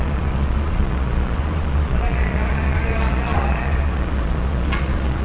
SBG, Plaça Nueva - Obras
Desmontaje de las estructuras de la antigua fábrica, parte del trabajo de acondicionamiento para acometer la construcción de lo que será la nueva plaza del pueblo.